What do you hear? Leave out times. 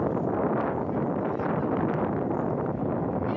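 Strong wind buffeting the camera's microphone, a loud steady rumbling noise.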